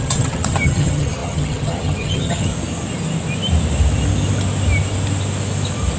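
Outdoor ambience: a steady high-pitched insect buzz with scattered short bird chirps over a low rumble, and a few faint clicks near the start and near the end.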